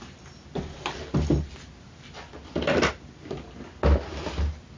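Cardboard-and-plastic toy boxes being handled and moved: several faint rustles and knocks, the loudest a dull thud about four seconds in as a box is set down on the carpeted floor.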